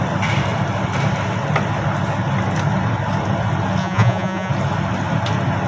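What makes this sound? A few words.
cooking utensils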